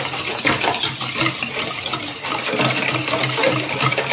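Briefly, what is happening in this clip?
Wire whisk beating egg into melted butter and sugar in a stainless steel bowl.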